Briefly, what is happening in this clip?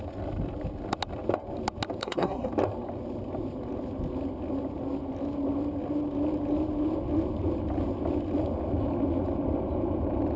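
Wheels rolling over tarmac with a steady rush of wind on the microphone of a moving mounted camera.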